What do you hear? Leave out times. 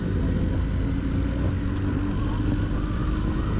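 Police siren wailing.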